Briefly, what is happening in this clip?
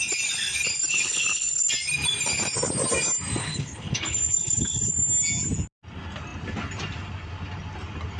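Passenger coaches of a departing diesel-hauled train rolling past on the rails, with clicks over the rail joints.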